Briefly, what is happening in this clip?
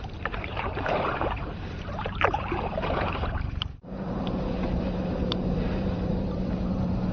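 Lake water splashing and lapping in irregular bursts.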